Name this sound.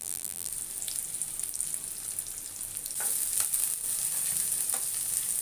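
frying onions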